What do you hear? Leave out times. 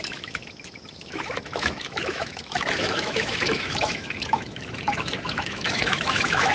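Water trickling and splashing off freshly washed mutton pieces as they are piled onto a steel tray.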